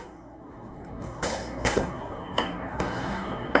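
A few light clicks and knocks of hands and ingredients against a stone mortar on a wooden table, over a soft rustle, as garlic and Thai chili are put in for a sauce.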